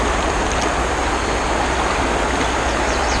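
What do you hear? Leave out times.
Steady rush of a high, fast-flowing river.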